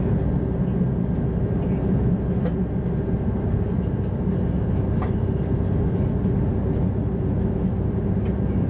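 Cabin noise inside an Airbus A330 standing with its engines at idle: a steady low rumble and hum with one steady tone, and a few faint clicks.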